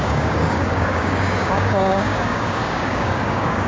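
Road traffic on a city street: a steady rumble of passing cars.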